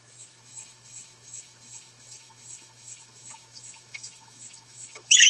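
A budgerigar (parakeet) gives one short, high chirp about five seconds in, over a faint steady hum.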